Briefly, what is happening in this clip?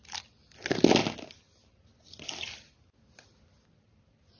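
Plastic sketch pens (felt-tip markers) clicking and clattering against each other and the paper as a handful is gathered up.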